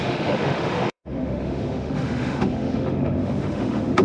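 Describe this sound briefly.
Steady road and engine noise inside a moving car's cabin.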